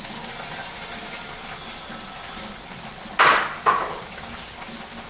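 Two sharp knocks about half a second apart, a little past halfway: a plate of sliced carrots striking the rim of a metal pot as the carrots are tipped in. Under them runs a faint steady hiss from the simmering pan.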